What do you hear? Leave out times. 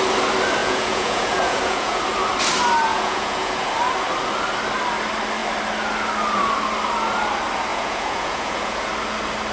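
Diesel multiple unit departing.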